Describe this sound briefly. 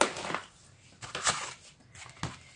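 Paper seed packet being handled, rustling and crinkling.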